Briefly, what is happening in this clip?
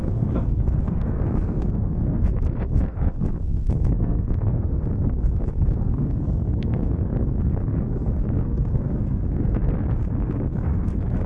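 Wind buffeting the camcorder's microphone: a loud, steady low rumble with scattered crackles.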